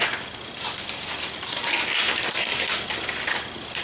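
Sheets of paper rustling and crinkling as they are cut with scissors and a folded paper snowflake is unfolded by hand, in irregular short crackles, loudest about two seconds in.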